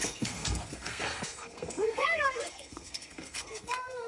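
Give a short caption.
A black Labrador being led out on a leash: a run of clicks and knocks from the door, footsteps and claws.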